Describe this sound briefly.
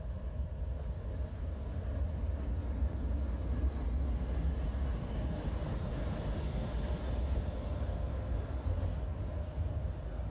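Norfolk Southern diesel locomotive easing slowly past at close range.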